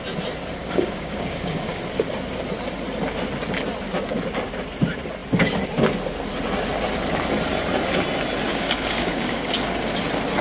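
Caterpillar 130G motor grader's diesel engine running steadily as its blade pushes and spreads loose gravel along the road, with a few sharp knocks around the middle.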